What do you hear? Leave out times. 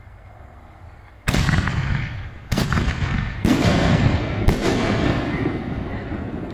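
Aerial fireworks going off.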